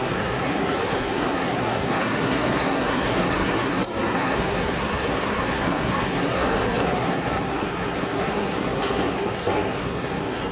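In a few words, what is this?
lathe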